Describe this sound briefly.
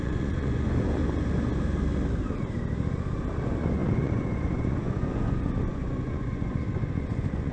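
Suzuki GSX-8S's 776cc parallel-twin engine with its 270° crank, running steadily as the bike is ridden on the road.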